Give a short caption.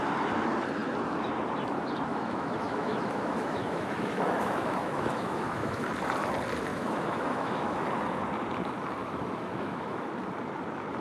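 Outdoor city street ambience.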